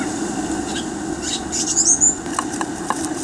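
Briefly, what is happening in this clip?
Small songbirds chirping and calling: groups of short quick chirps and a few higher sliding notes, over a steady low hum.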